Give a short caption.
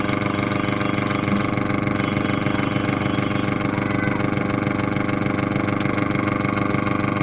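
Homemade motor-generator rig running.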